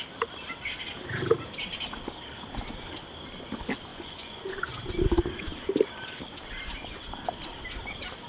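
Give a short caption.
Lions at a buffalo carcass giving occasional short, low growls over a steady high insect drone.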